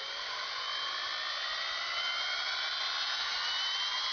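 Electric drill on the axle of a bicycle wheel, spinning the wheel up to speed as a gyroscope. Its whine climbs steadily in pitch and grows louder as the wheel speeds up.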